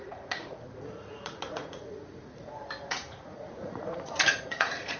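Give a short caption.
Spatula scraping and knocking inside a stainless-steel mixer-grinder jar as thick blended masala paste is scraped out into a pot. It comes as irregular clusters of sharp clicks and scrapes.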